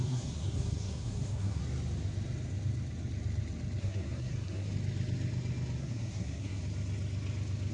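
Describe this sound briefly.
Two GE ES44DC diesel locomotives, with V12 engines, pulling hard up a grade with a loaded coal train.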